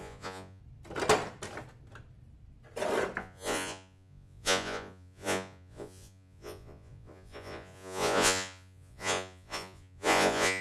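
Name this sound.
scrap metal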